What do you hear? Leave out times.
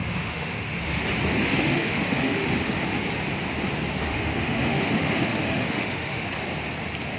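Steady rushing of wind and small waves on a sandy shore.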